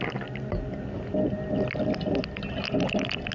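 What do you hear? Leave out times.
Water noise and knocks around a fishing boat's gill net, starting over a steady hum.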